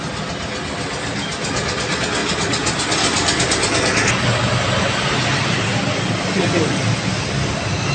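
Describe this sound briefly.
Electric hair clipper running during a haircut.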